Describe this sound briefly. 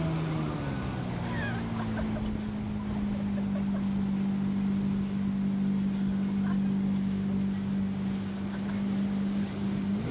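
Jet ski engine running steadily while towing, with water rushing from the wake and wind on the microphone.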